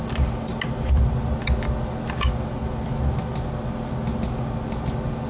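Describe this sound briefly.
Scattered clicks of a computer mouse and keyboard, mostly in quick pairs, over a steady low hum.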